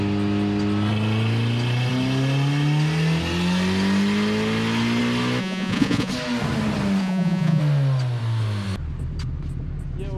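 Turbocharged Honda K24 four-cylinder in a Civic Si making a dyno pull: the engine note climbs steadily for about five seconds, with a rush of noise at the top, then falls away as it slows down. Near the end the sound cuts off abruptly.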